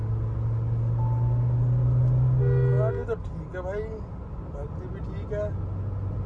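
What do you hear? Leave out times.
Mahindra Thar under hard acceleration, engine and road noise heard from inside the cabin.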